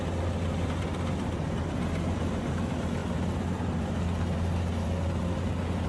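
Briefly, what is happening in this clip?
Kubota combine harvester's diesel engine running steadily.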